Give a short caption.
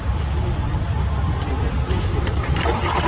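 Water splashing and lapping as macaques swim in a pool.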